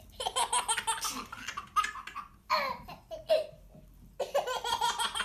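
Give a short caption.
A baby laughing, in three bursts of belly laughs.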